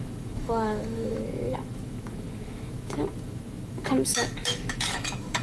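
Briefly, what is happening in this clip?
Long screwdriver clicking and clinking on metal while tightening a Noctua NH-U9S CPU cooler's mounting screws, a little on each side.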